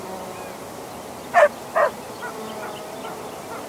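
Two short animal calls, half a second apart about one and a half seconds in, each falling in pitch, over a steady faint background ambience, with a few faint chirps after them.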